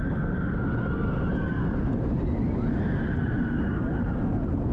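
Steel inverted roller coaster running at speed through its elements: a loud, steady rush of wind over the rider-held microphone mixed with the rumble of the train's wheels on the track. Two long high-pitched tones of a second or two each ride over the noise.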